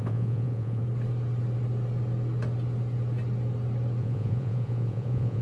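A steady low hum with a few faint clicks of a wooden spoon against a metal pot as chicken curry is stirred.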